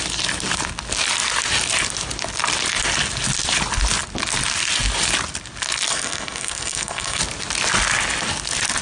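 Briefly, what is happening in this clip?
Floam, a pink slime packed with small foam beads, being squeezed and pressed by hand, giving a run of sharp crackles and clicks.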